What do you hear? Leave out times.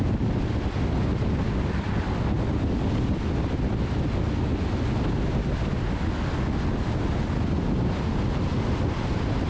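Steady rumble and hiss of a car driving: tyre and wind noise, even throughout with no breaks.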